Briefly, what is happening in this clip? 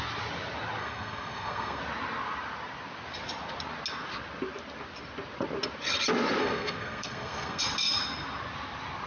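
Paintless dent repair glue-pull.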